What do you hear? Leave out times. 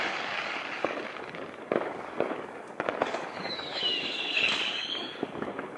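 Fireworks going off: a string of sharp bangs and several stretches of dense crackling.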